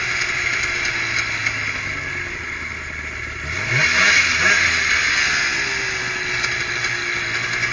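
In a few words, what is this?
snowmobile engine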